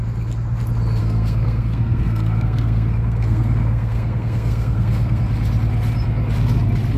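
Turbocharged diesel engine of a heavily loaded Isuzu Rocky 195 six-wheel truck running under load as it moves slowly across the field, a steady low drone.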